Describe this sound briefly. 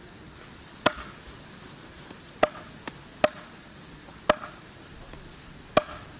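Cleaver chopping giant stingray meat on a wooden chopping block.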